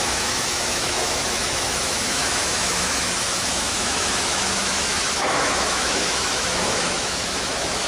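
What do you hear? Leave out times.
High-pressure water jets of a Mark VII AquaJet touchless car wash arch spraying a car: a steady hiss of spray, broken by a few short sharp sounds.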